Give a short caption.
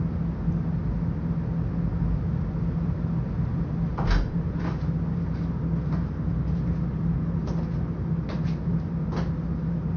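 Scattered clicks and knocks from a small FPV cinewhoop drone and its battery being handled on a table.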